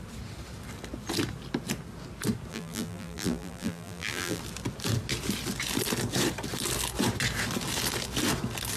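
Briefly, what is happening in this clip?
Hands squeezing and kneading slime, a dense run of sticky crackles and small pops.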